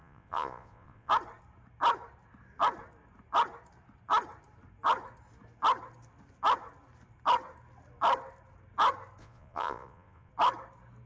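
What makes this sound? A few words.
dog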